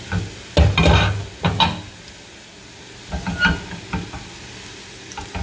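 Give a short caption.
Chicken shami kababs frying in shallow oil in a nonstick pan, a light sizzle under a run of knocks and clinks as a fork lifts them out.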